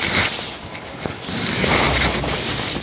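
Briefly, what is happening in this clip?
Chalkboard duster wiping chalk off a blackboard in repeated rubbing strokes.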